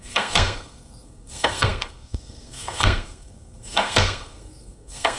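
Chef's knife slicing through a blood orange and then a lemon, each stroke ending in a knock of the blade on a wooden cutting board: five strokes, roughly one every second and a bit.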